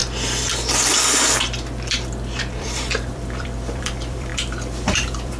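Noodles slurped in one loud hissing pull about a second in, then soft wet chewing with scattered mouth clicks.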